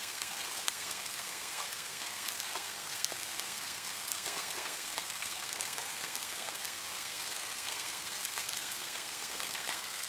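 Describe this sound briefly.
Steady rain falling: an even hiss dotted with many small drop ticks.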